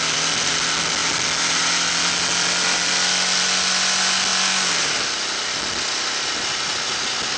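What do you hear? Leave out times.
Motorcycle engine running at low road speed under steady wind and road noise.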